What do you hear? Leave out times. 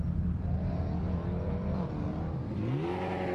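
Ferrari F40 LM's twin-turbo V8 idling steadily.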